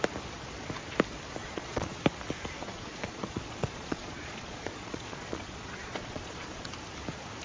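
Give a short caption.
Steady rain falling.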